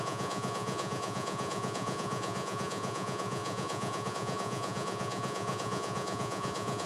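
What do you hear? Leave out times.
CNY E900 portable embroidery machine running a test stitch-out of lettering, the needle going at a fast, even rate over a steady motor hum.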